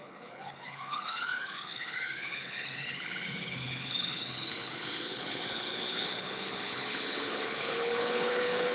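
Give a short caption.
Radio-controlled 500-size scale Huey helicopter spooling up.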